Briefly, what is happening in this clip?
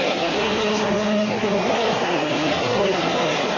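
London Underground battery-electric locomotives running in along the platform track: steady rail and wheel noise with a low hum.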